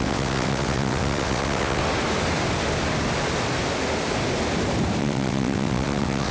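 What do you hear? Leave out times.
Ocean surf breaking and washing up the sand at the water's edge: a continuous rushing that swells and eases with the waves.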